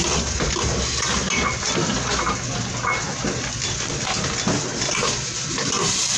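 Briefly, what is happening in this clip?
Chicken liver sizzling in sauce in a stainless steel pan while a spatula stirs and scrapes it, with irregular clicks and clatters of the spatula against the pan.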